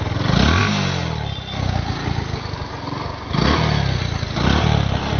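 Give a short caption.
Yamaha FZ-S V2's single-cylinder engine running through an aftermarket Akrapovic-style slip-on silencer.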